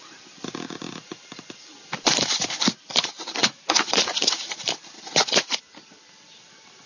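A white cat nosing, rubbing and bumping against a phone inside a cardboard box, right at the microphone. A faint rustle comes about half a second in, then a run of sharp scratches and knocks lasting about three seconds.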